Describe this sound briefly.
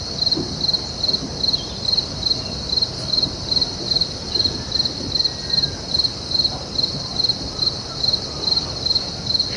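Insects at dawn in a salt marsh.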